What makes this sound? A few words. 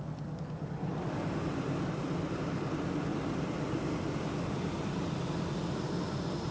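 bus engine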